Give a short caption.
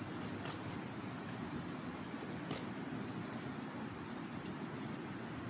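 Insects singing in one steady, unbroken high-pitched drone, with faint scattered ticks of a folding knife shaving curls off a wooden stick.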